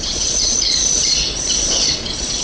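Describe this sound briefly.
A steady chorus of insects and birds chirping high-pitched, in quick short repeated notes.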